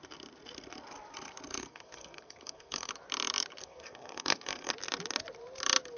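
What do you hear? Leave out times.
Tool noise of fixing a wooden strip to a shed's wooden door frame: a busy run of knocks and scrapes.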